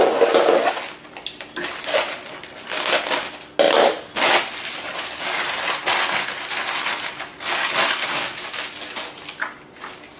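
Plastic packaging crinkling and rustling as wrapped items are handled and pulled from a cardboard box, with a single sharp knock about three and a half seconds in.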